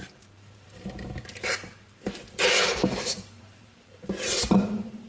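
A utensil scooping muffin batter out of a stainless steel mixing bowl: three scraping strokes against the bowl, with a sharp knock on the metal about four and a half seconds in.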